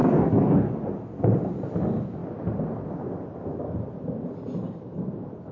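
Thunder: a sudden loud clap right at the start, a second crack about one and a half seconds in, then a low rumble slowly fading away.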